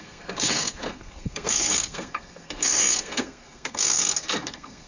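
Ratchet bar turning the drive screw of a heavy-duty multi-stage scissor jack as it lifts a vehicle. Short bursts of rapid ratchet clicking come about once a second, four times, with fainter clicks between.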